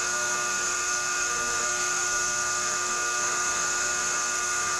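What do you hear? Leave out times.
Steady electrical hum made of several fixed tones, low to high-pitched, over a faint hiss, holding an even level with no change.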